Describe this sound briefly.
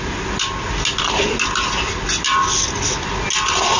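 A metal spatula and ladle scrape and clink against a large metal wok as thin noodles and tofu are stirred in a wet sauce. The strokes come irregularly, some with a short metallic ring.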